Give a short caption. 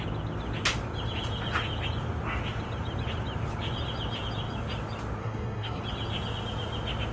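Several wild birds singing and chirping in short, repeated phrases, over a steady low background rumble.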